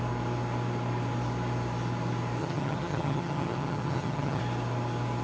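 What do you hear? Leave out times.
Over-the-range microwave oven running on a one-minute cook: a steady low hum with fan noise and a faint steady higher tone.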